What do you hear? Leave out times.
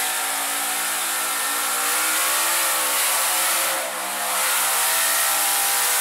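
Engine of a tractor-tire class mud truck revving hard as the truck powers through deep mud.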